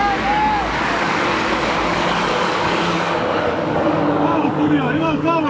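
Young players shouting on an outdoor football pitch, over a loud rushing noise that swells early on and fades about three and a half seconds in; the shouts crowd together near the end.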